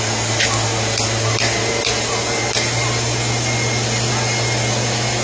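Five short, sharp clicks, unevenly spaced over about two seconds, over a steady low hum.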